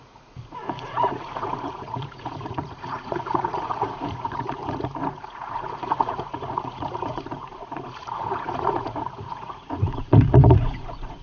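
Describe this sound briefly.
Canoe paddle strokes: the blade dipping and pulling through the water with irregular splashes and drips. Two thumps stand out.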